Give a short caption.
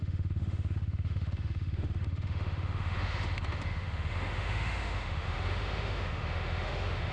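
Engines throughout: a quad idles steadily close by while a motorcycle approaches on snow, its engine revving up and down.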